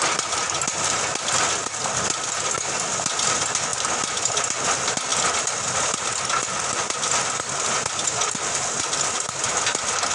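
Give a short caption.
Cashew nut shelling machine running steadily, with a dense rattle of nuts being cracked and split shells falling out.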